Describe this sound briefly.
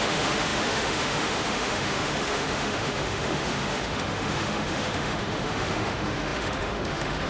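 Falcon 9's nine Merlin 1D first-stage engines running at full thrust through liftoff: a loud, steady noise that spans from the lowest to the highest pitches.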